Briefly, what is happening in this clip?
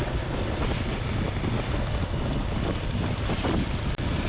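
Steady wind buffeting on the microphone of a camera mounted on a moving dirt bike, with the motorcycle's engine running underneath.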